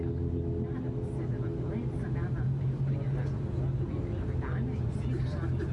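ATR 72-600's Pratt & Whitney PW127 turboprop and propeller running, heard from inside the cabin beside the propeller as a loud steady drone; the drone's pitch shifts about a second in, a change in engine power.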